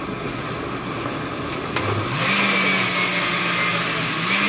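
Oster countertop blender puréeing a liquid chile sauce: a click about two seconds in, then the motor spins up to a steady hum with a high whine, stepping up slightly in pitch near the end.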